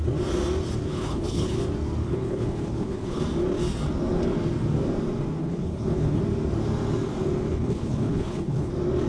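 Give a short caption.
A field of V8 car engines running together, with drivers blipping the throttles in repeated revs over the steady idle.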